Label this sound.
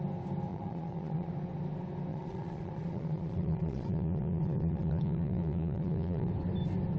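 train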